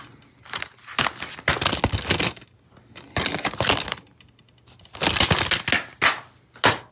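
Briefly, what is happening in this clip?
Plastic DVD cases being handled: a run of clicks, knocks and clattering as cases are picked up, knocked together and slid around, with short gaps between bursts.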